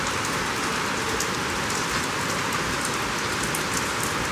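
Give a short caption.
Heavy rain falling steadily, a dense even hiss, with a few sharper ticks standing out.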